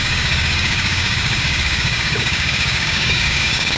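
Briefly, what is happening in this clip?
Go-kart engines idling steadily, the low rumble of the camera's own kart and the karts queued around it, with a steady high tone running above it.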